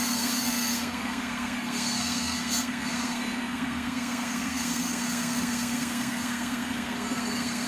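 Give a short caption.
Automatic wood lathe running: a steady motor hum under the scraping of the cutting tool turning a spinning wooden blank into a knob, the higher-pitched cutting sound coming and going in spells.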